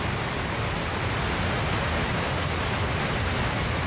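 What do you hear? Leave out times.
Steady rush of stream water in a valley.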